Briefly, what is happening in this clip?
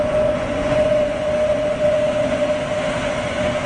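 Airbus A320neo's turbofan engines at taxi power close by: a steady whine over a broad rushing noise.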